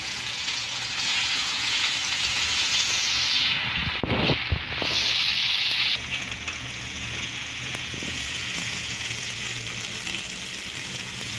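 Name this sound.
frying oil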